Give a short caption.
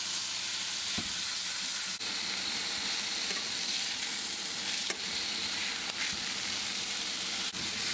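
Beef tenderloin steaks searing in a frying pan on high heat: a steady sizzling hiss that starts suddenly as the meat hits the hot pan. A few light clicks of a fork against the pan.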